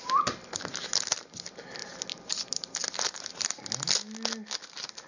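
Plastic card sleeves and a paper mailing envelope crinkling and rustling as trading cards in top-loaders are slid out and handled, with many small irregular crackles and ticks.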